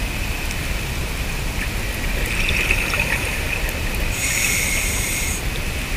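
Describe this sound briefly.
Scuba diver breathing through a regulator underwater.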